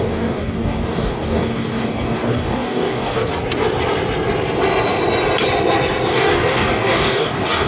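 A distant engine drone with faint gliding tones swells to a peak about halfway through and eases off near the end. Over it come a few sharp metal clicks from a hydraulic shop press being worked by hand on a wheel-bearing knuckle.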